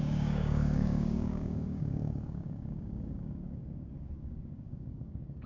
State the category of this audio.
Soundscapes > Other